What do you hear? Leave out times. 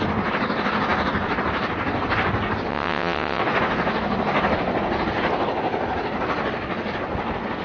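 LMS Jubilee 4-6-0 No. 45690 'Leander' steam locomotive working a train of coaches.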